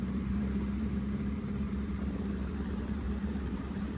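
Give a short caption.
De Havilland Tiger Moth's Gipsy Major four-cylinder inverted engine and propeller running steadily at high power, heard from the open cockpit with wind rushing over the microphone, during the takeoff run and climb-out.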